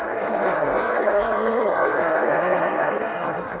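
Audience applauding steadily, easing slightly near the end.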